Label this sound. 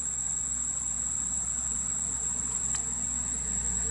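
ambience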